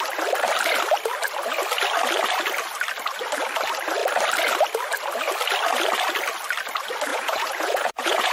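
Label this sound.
lake waves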